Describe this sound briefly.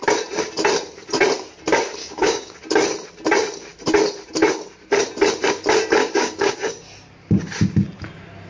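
Diced raw green mango pieces tossed in a metal bowl by hand.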